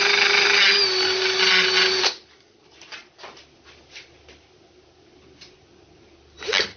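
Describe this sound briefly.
Metabo cordless drill boring through a plastic dishwasher door-latch part held in a vise.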